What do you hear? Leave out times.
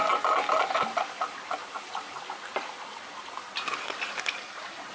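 Doppelkorn grain spirit being poured into a glass jar of grated quince, to cover the fruit. Scattered knocks and clinks of glass and utensils come through.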